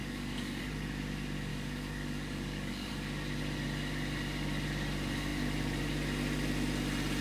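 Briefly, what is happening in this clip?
Kubota B2601 compact tractor's three-cylinder diesel engine running steadily as the tractor drives along a dirt trail, growing louder as it approaches.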